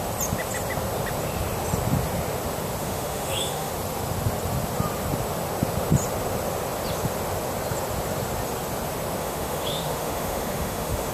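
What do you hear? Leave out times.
Outdoor ambience: steady wind noise on the microphone with uneven low rumbles, and a few faint, short bird calls scattered through.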